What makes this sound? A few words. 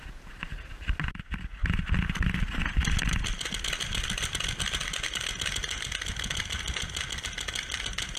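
paintball marker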